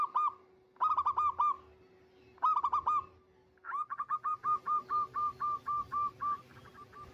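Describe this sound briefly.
Zebra dove (perkutut) singing: runs of rapid, clipped notes, first in four short bursts.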